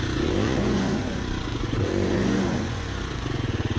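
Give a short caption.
Husqvarna FE 250 single-cylinder four-stroke enduro engine idling, with repeated throttle blips whose pitch rises and falls about a dozen times.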